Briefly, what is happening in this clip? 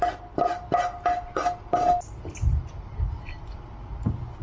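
Chicken liver simmering in sauce in a non-stick frying pan.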